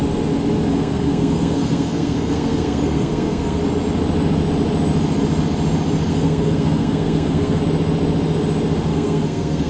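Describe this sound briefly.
A MAN Lion's City city bus heard from inside the passenger cabin while under way: its diesel engine and drivetrain run steadily, and a thin high whine drifts slowly up and down in pitch.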